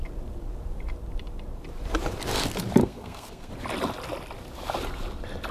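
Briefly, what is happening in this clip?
Water splashing and lapping around a fishing kayak, with wind rumbling on the microphone.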